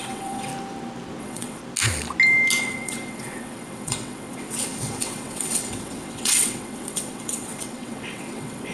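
Shrimp and crab being shelled by hand and chewed, with scattered small clicks and soft wet sounds. About one and a half seconds in comes a sharp knock, then a brief ringing tone lasting about a second. A steady low hum runs underneath.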